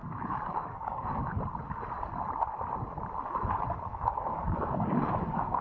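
Feet wading through shallow water, sloshing and splashing irregularly with each step.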